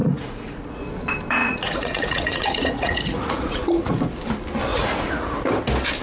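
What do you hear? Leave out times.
Scattered clinks and knocks of a porcelain wine jug and crockery being handled, a few of them ringing briefly.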